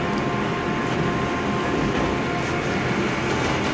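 Konica Minolta colour multifunction copier running while it prints a full-colour copy: a steady mechanical hum with a faint whine, and a few light clicks about two seconds in and near the end.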